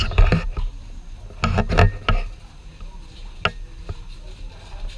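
A few loud knocks and bumps: a cluster near the start, another about two seconds in, and a single sharp knock a little later.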